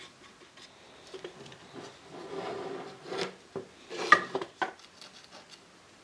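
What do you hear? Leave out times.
Steel bar clamps being handled and set against a wooden frame on a workbench.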